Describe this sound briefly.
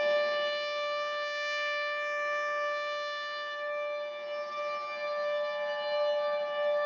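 Two outdoor warning sirens sounding steady alert tones together: the Federal Signal 2001-130, an electromechanical siren with a rotating horn, and a Federal Thunderbolt.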